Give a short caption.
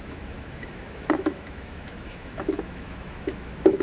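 Tools and small metal parts knocked and set down on a workbench during a repair.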